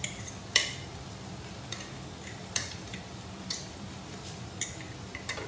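A spoon scraping and tapping flaked steamed fish off a plate into a nonstick wok: several sharp clicks, roughly one a second, over a low steady hum and a faint sizzle.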